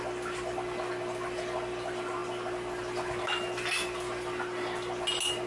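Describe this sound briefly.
Kitchenware clinking while hot relish is funnelled into glass canning jars.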